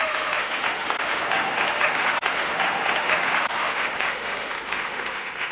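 Dense, steady clapping of a crowd applauding, with a faint hint of voices under it.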